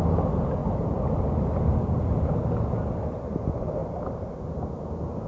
Henley Marine Dr, Rodd Point NSW, Australia - Rodd Point
Waves lapping and traffic in the background
25 September 2017, 12:00